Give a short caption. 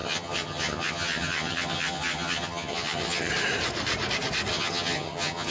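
Raw green banana being grated on a hand grater.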